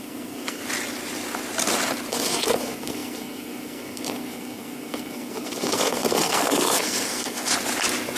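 Rustling, crackling noise in two bursts, a shorter one about one and a half seconds in and a louder, longer one around five and a half to six and a half seconds in, over a faint steady hum.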